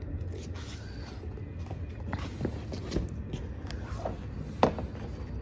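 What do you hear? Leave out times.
Hands handling a hardcover omnibus volume: soft rubbing and light knocks of the boards and pages as the book is taken from its slipcase and opened.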